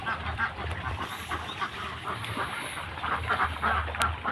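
Birds calling in short, quickly repeated notes over a low steady hum.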